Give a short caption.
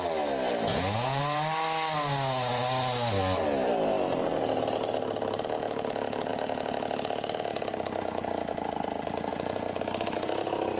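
Two-stroke chainsaw revving up and dropping back several times.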